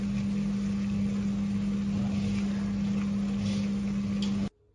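Electric stirring pot with rotating paddle arms churning ground chili seeds: a steady motor hum over the rushing scrape of the paddles through the seed, stopping abruptly near the end.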